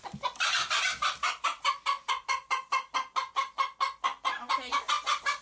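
A chicken clucking rapidly and loudly in an even series, about five or six clucks a second, starting about half a second in.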